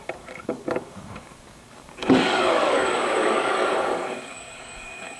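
Cordless drill-driver whirring as it drives a pan-head pocket screw through a small wooden clip into the plywood back panel, starting suddenly about two seconds in, its pitch sinking slowly as it fades out. Faint handling ticks before it.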